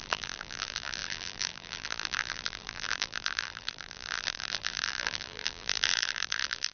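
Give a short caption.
A carving blade cutting into a wooden spoon, hollowing out the bowl: a run of short scraping cuts.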